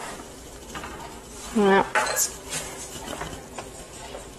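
Scattered light clinks and taps of a metal measuring spoon and a glass bowl as a tablespoon of vinegar is measured out and added. There is a brief hum from a woman's voice just before two seconds in.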